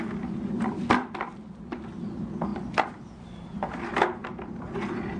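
Hollow plastic knocks and clatters, some eight sharp hits at uneven intervals, as the headless red plastic tub of a Henry vacuum cleaner is grabbed, kicked and tumbles over the grass. A steady low hum runs underneath.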